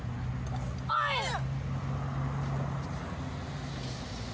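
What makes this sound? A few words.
shout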